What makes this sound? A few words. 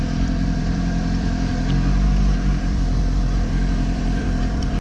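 motorcycle engine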